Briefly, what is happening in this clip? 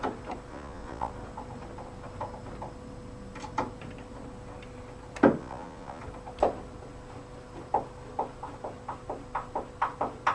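Screwdriver turning a screw into a brass rim lock case on a wooden door: scattered faint clicks of the blade in the screw slot.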